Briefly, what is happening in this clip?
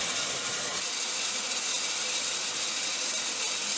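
Alkan Tarım almond hulling machine (patoz) running with almonds rattling through it and pouring out of its chute into a sack.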